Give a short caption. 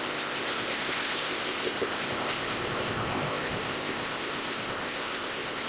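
Heavy tropical rain pouring down, a loud steady hiss.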